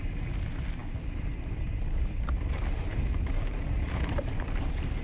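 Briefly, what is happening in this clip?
Wind buffeting the microphone over the rumble and rattle of a YT Industries Capra AL Comp 2019 mountain bike descending a dirt trail at speed, with its tyres on dirt and small knocks and clatter from the bike over bumps and stones.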